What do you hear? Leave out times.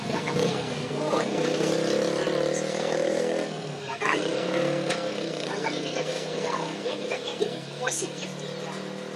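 A motor vehicle engine running.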